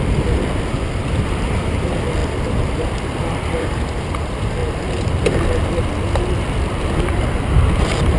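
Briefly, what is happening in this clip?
Wind rushing over the microphone of a camera riding on a moving bicycle: a steady low rumble with a few faint ticks from the bike.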